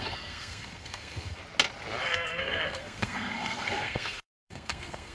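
Sheep bleating: a short call at the start and a longer, quavering one about one and a half seconds in.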